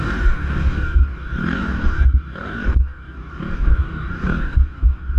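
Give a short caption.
Suzuki motocross bike's engine revving up and dropping off several times as it is ridden around a dirt track, with wind buffeting the microphone and scattered knocks from the bumps.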